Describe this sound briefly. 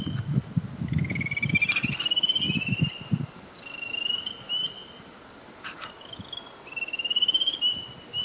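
A chorus of spring peepers: many short, high, rising peeps, overlapping and repeating.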